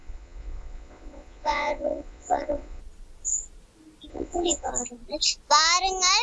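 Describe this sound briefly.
A child's voice chanting a Tamil rhyme in short phrases, heard over a video call.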